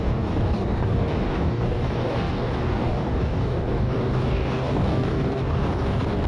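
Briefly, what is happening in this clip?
Heavy wind noise buffeting a helmet-mounted microphone while riding a Suzuki motorcycle at a steady road speed, with the engine's hum faintly underneath.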